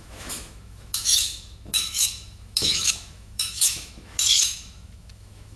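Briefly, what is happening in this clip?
Metal hand tools being picked up and handled, clinking and clattering against each other in about a dozen separate, irregular bursts.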